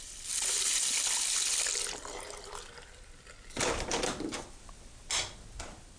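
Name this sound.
water tap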